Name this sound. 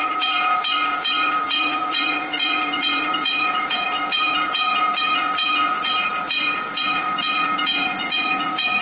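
level crossing bell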